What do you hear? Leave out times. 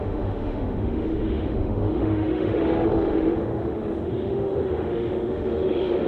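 The twelve 10 cc OS model engines of a large RC Dornier Do X flying boat droning together in flight, the pitch wavering slightly as the model passes.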